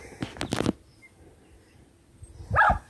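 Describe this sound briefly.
A dog barking a few times.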